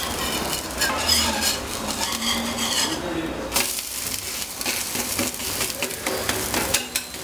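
Spatula scraping and tapping on a hot cast-iron dosa tawa as a moong dal dosa is loosened, flipped and pressed down, with the dosa sizzling in ghee underneath. A sharper clatter comes about three and a half seconds in.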